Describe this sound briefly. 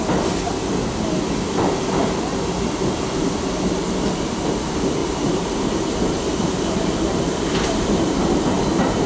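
Interior of a 1985 R62A subway car running through the tunnel: the steady rumble of wheels on rail under a constant low hum.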